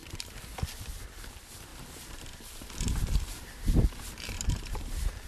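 Mountain bike riding down a rocky trail: irregular thuds and knocks as the wheels strike rocks, the heaviest hits a little past halfway. A low rumble of wind on the microphone runs underneath.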